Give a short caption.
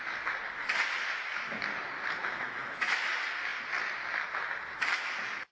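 Shelling explosions.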